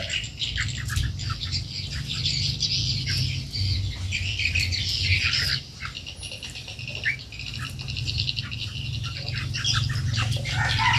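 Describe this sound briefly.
Many small birds chirping and twittering almost continuously in an aviary.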